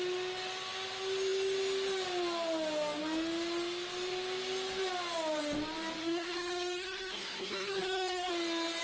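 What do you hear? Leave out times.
Electric wood router running at high speed, cutting through the plywood roof to open a hatch hole.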